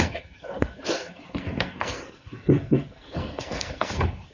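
Cat rummaging with its head inside a plastic bag of dry cat food: irregular rustling and crinkling of the bag, with two louder knocks in quick succession just past halfway.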